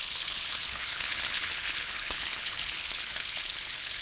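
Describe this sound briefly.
Angus beef steaks sizzling in a 10-inch cast iron grill pan: a steady frying hiss with a few faint pops.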